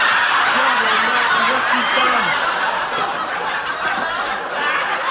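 Studio audience laughing, a long laugh from many people at once.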